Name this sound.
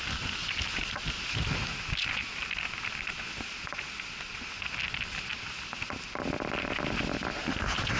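footsteps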